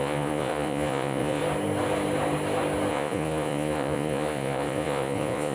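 Candy front-loading washing machine tumbling a load of bedding on its Duvet and Quilts wash: a steady motor hum with the swish of the wet load as the drum turns.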